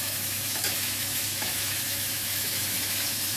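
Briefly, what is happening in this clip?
Chicken pieces and potatoes sizzling in a frying pan as they are stirred, over a steady low hum, with occasional clicks of a utensil against the pan.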